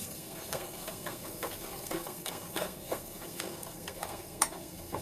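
Wooden spatula stirring fenugreek greens and peas around a pressure cooker pan: a run of irregular scrapes and light knocks against the pan, with one sharper knock near the end.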